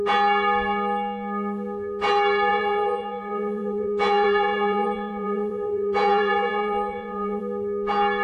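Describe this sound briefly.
A single 1948 Petit & Fritsen church bell swinging on its straight yoke.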